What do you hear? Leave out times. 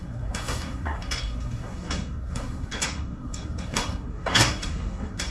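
Irregular clicks and knocks of a home-made metal-tubing transducer bracket being moved about in its pinned mount on a jon boat's bow.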